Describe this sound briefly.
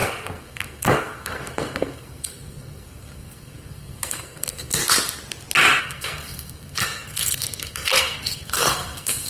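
Small plastic containers handled and opened by hand.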